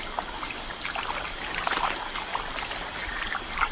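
Light, irregular splashing and dripping at a water surface where a tambaqui fish is feeding on fallen fruit, over a high insect chirp repeating about two or three times a second.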